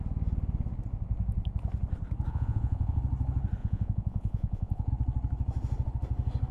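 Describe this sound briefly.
Royal Enfield Classic 350's single-cylinder engine running under way, a steady rapid thumping beat.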